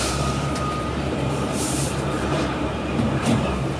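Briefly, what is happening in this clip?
McDonnell Douglas MD900 Explorer NOTAR twin-turbine helicopter flying close overhead.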